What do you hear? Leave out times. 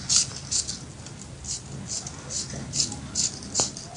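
Thin LED string-light wire being pulled hand over hand through a plastic balloon stick.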